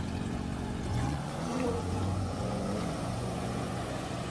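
Jet ski engine revving up as the craft pulls away across the water: the pitch rises about a second in, then holds steady at speed.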